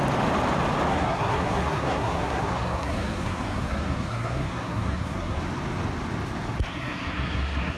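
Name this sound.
rain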